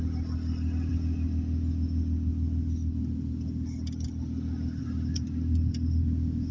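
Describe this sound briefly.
Car interior noise heard from inside the cabin while driving slowly: a steady low engine and road rumble.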